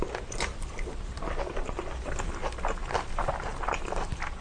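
Close-miked chewing of a mouthful of kimchi fried rice: wet mouth and lip smacks with many small quick clicks, and near the end a spoon scooping rice from the plate.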